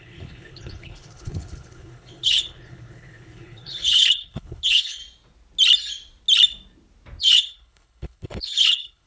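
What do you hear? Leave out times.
Small birds chirping and tweeting at intervals over a steady low background hum.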